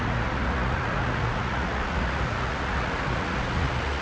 Perugia, Italia - the mouth of the Kennedy tunnel
traffic in front of the tunnel
[XY: smk-h8k -> fr2le]